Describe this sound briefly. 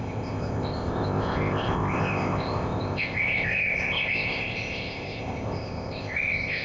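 Songbirds singing.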